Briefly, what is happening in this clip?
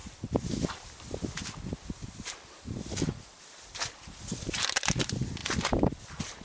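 Footsteps through long grass.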